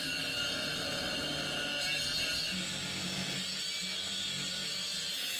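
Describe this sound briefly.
Angle grinder with a cutting disc running steadily as it cuts through an old metal irrigation pipe.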